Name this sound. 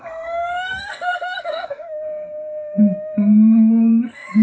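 human voice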